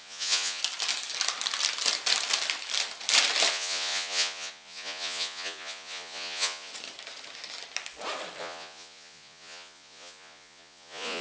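Crinkly plastic snack packets, among them a potato chip bag, rustling and crackling as they are stuffed into a soft lunchbox. The rustling thins out over the last few seconds.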